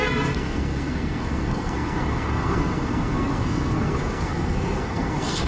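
Steady low background rumble, with one short high-pitched squeal right at the start and a few light clicks near the end.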